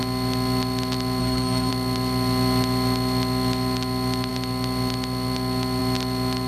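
Cessna 152's four-cylinder Lycoming engine and propeller droning steadily in the cockpit in level flight, with a thin steady high whine over it.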